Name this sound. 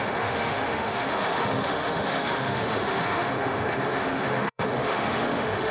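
casting machine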